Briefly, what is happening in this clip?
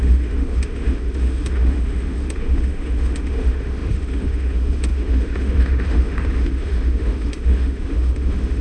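Steady low rumble of wind buffeting and road vibration on a camera mounted on a moving bike, with faint ticks and rattles here and there.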